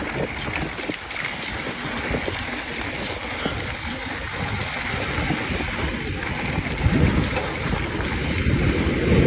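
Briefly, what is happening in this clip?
Wind buffeting the microphone and a mountain bike's knobby tyres rolling over a sandy dirt trail during a fast descent, with a few faint clicks from the bike.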